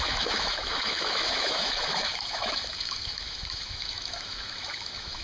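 Flat-coated retriever wading and splashing through shallow lake water, with irregular sloshing as her legs break the surface. The splashing eases off for a couple of seconds midway while she stands, then picks up again near the end as she moves on.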